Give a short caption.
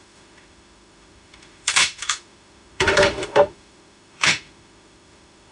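Stapling grill cloth onto a speaker cabinet's baffle board.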